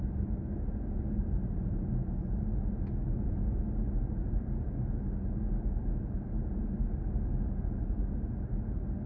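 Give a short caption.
Steady low road and tyre rumble of a BMW i4 M50 electric car cruising, heard inside the cabin.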